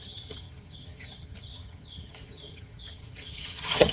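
Short, high, falling chirps repeating about twice a second, then a burst of rustling and crackling in dry leaf litter about three and a half seconds in, the loudest sound.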